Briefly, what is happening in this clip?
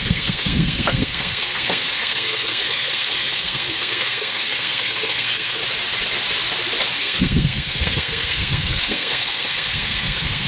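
Marinated chicken fillets sizzling steadily on an electric grill plate, with occasional knocks and clicks of metal tongs as the pieces are turned.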